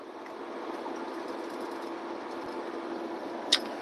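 Steady road and engine drone heard inside a semi-truck's cab while driving at highway speed, with a steady low hum running through it. A short click comes near the end.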